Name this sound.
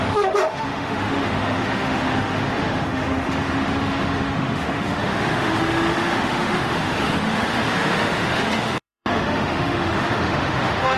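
truck horn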